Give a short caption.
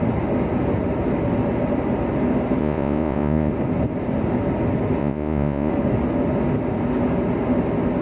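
Ship's machinery running with a steady drone and a constant multi-tone hum.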